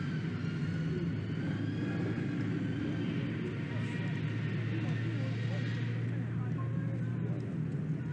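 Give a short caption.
Steady traffic rumble on a city street.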